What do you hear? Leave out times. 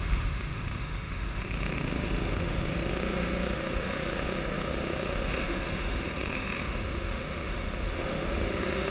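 A motor vehicle's engine running, its pitch shifting up and down several times, over a steady rush of wind and road noise.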